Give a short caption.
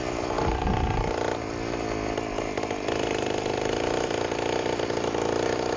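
80cc two-stroke bicycle kit engine running while the bike is ridden, its buzzing pitch rising and falling with the throttle.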